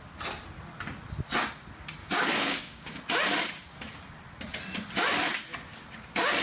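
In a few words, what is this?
impact wrench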